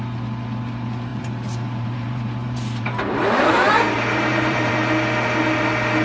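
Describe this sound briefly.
Colchester engine lathe spindle running under power with a gear whine over a steady low hum.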